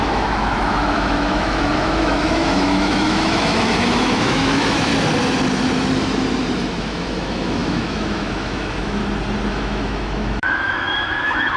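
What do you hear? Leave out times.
A Mercedes-Benz Atego fire engine's diesel engine running as the truck pulls out, with no siren.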